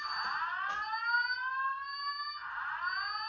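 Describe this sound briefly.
Fire-alarm speaker-strobe sounding the rising whoop alert tone of a Simplex voice evacuation message, the tone between spoken announcements.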